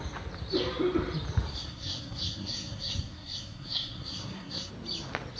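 A small bird chirping over and over in an even series, about three short, high chirps a second.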